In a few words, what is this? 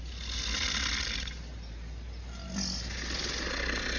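animal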